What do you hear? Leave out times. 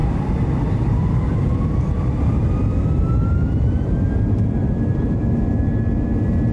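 Airbus A320's IAE V2527-A5 turbofan engines heard inside the cabin, spooling up to takeoff thrust.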